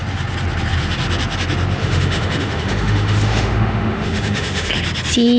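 Colored pencil scratching and rubbing on paper as it shades in an area, a faint steady scratching. Near the end a voice hums briefly, louder than the pencil.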